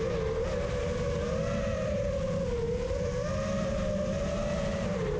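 FPV racing quadcopter's motors and propellers whining, the pitch wavering up and down as the throttle changes, over a steady rush of wind.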